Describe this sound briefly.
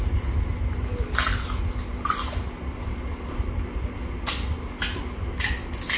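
Crisp fried fuchka (panipuri) shells cracking as fingers poke them open and crunching as they are bitten: a scatter of short, sharp cracks, several in quick clusters, over a steady low hum.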